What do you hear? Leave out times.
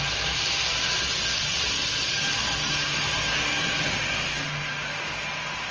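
H0-scale model trains running on the layout: a steady whir of electric motors and wheels rolling over the track.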